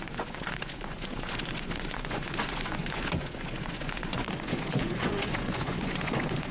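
Hailstones pelting a vehicle's roof and windows, heard from inside the vehicle: a dense, steady patter of sharp clicks with a few louder knocks.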